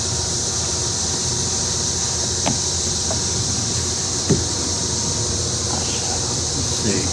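Steady high-pitched drone of insects in the trees, over a low hum, with a couple of faint clicks as barnacles are picked off a piece of driftwood by hand.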